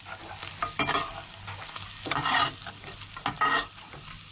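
Metal spatula scraping across a metal karahi and knocking against it as fried prawns are scooped out, with a few sharp clacks and short scrapes over a light sizzle of hot oil.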